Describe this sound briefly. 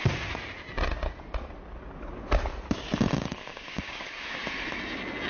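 Aerial fireworks display.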